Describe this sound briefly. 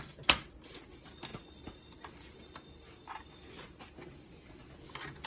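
Irregular clicks, clacks and knocks of hard plastic printer parts being handled, pried and snapped together or apart, with a screwdriver working on a gear of the card printer's feeder. A few sharper clacks stand out among the lighter clicking.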